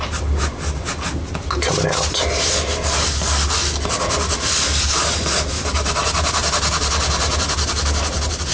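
Prismacolor Col-Erase colored pencil scratching on Bristol board in quick back-and-forth shading strokes, busiest from about one and a half seconds in until near the end.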